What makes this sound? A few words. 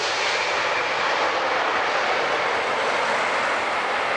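jet airliner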